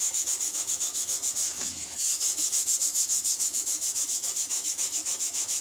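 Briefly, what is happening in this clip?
A waterstone rubbed rapidly back and forth on sandpaper to flatten it, a steady gritty rasp. This lapping is how a stone that has worn out of flat is trued.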